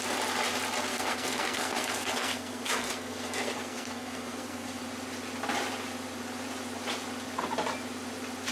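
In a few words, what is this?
plastic bag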